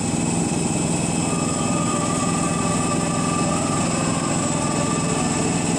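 Jet airliner turbine noise: a steady high whine over a low rumble. A wavering mid-pitched tone comes in at about a second and a half and fades out at about four seconds.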